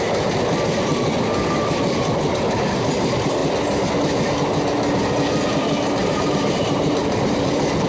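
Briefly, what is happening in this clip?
Indian Railways EMU local train sounding its air horn as it approaches.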